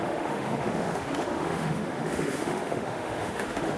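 Skateboard wheels rolling around a skate-park bowl: a steady rumble that carries on without a break.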